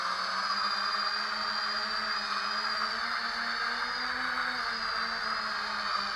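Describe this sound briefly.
Brushless motors and propellers of a lightweight homemade foam quadcopter whining steadily in flight, heard through its onboard camera.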